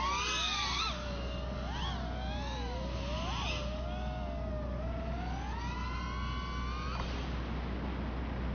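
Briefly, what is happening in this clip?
A 5-inch FPV freestyle quadcopter, a Quadmula Siren F5 on T-Motor Pacer V3 2207 motors, whining as it flies, the motor pitch rising and falling with the throttle.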